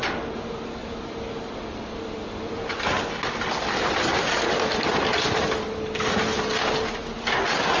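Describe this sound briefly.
A Caterpillar hydraulic excavator's grapple crushing and tearing a Mercedes-Benz SLS AMG's body: loud bursts of crunching, cracking metal over the steady drone of the excavator's engine and hydraulics.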